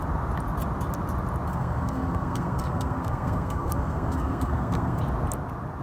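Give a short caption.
Propane turkey-fryer burner running steadily under a cast iron Dutch oven, a constant low rushing noise, with scattered light ticks and crackles over it.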